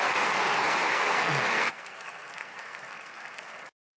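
Audience applauding in a large hall. About halfway through the applause drops suddenly to a faint level, and it cuts off entirely just before the end.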